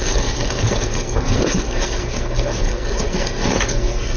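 Plastic-wrapped instant ramen packets and noodle cups rustling and crinkling as a hand moves them about on a wooden shelf. There is a knock about one and a half seconds in and a sharper knock near the end. A steady machine hum runs underneath.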